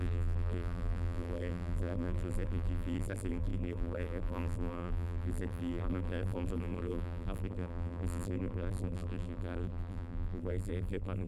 Brussels, Rue Haute, people gathering money for Medecins sans vacances
Bruxelles, rue Haute, récolte de fonds pour Médecins sans vacances.
Brussels, Belgium, March 2011